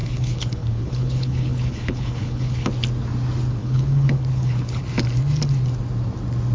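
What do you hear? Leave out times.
A steady low hum that wavers and breaks off briefly now and then, with light clicks and scrapes of a fillet knife cutting a cero mackerel fillet on a plastic fillet board.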